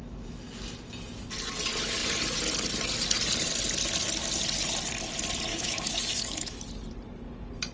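Hot liquid poured from a steaming pot, a rushing splash that builds about one and a half seconds in and dies away about six and a half seconds in. A single sharp click near the end, over a low steady hum.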